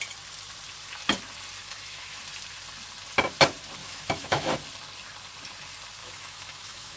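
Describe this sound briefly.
Oil sizzling steadily in a frying pan under a whole fish with sliced onion and garlic.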